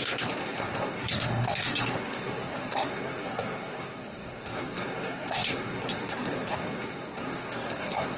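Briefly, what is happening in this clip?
Scattered clicks of a computer mouse and keyboard, some single and some in quick clusters, over a faint steady hum.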